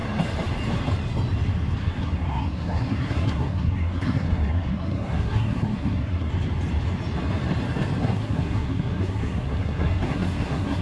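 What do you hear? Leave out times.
Double-stack intermodal freight cars rolling past at close range: a steady rumble of steel wheels on rail, with occasional clicks as the wheels pass over rail joints.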